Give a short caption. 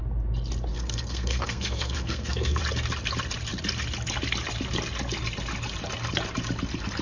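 Hydrogen peroxide poured from a plastic bottle into a plastic bowl of alarm clock casing parts.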